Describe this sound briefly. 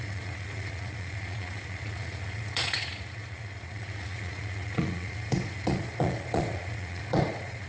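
Food sizzling steadily in a frying pan on the heat.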